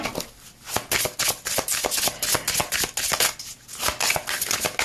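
A deck of divination cards being shuffled by hand: runs of quick papery clicks as the cards slide and slap together, with two brief pauses, about half a second in and about three and a half seconds in.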